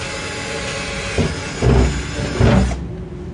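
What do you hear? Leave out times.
Wooden cabinet drawer being handled.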